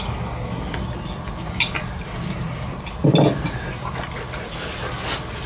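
Fork clinking on a ceramic plate during a meal: a light click, then a louder knock just over two and a half seconds in, and another faint clink near the end.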